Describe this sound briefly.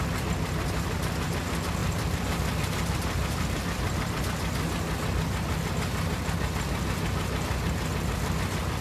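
A John Deere tractor engine running steadily while it drives a belted corn husker.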